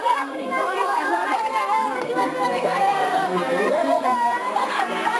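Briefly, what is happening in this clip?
Crowd chatter: many people talking over one another at once, steady throughout.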